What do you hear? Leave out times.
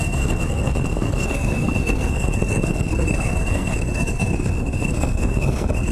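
Wind rushing and buffeting over a roof-mounted camera on a moving car, with road rumble underneath and a thin, slightly wavering high whistle on top.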